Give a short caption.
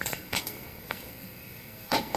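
Sharp little clicks and taps of makeup containers being handled and set down.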